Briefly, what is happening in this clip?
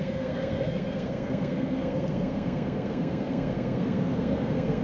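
Interior running noise of a Tokyo Metro 9000 series train: a steady rumble of wheels on rail and car motion, heard from inside the passenger car.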